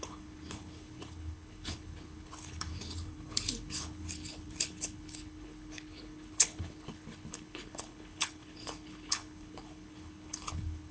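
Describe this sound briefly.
Close-up mouth sounds of a person chewing a mouthful of tandoori chicken: irregular wet smacks and clicks, with a few louder ones scattered through. A steady faint hum runs underneath.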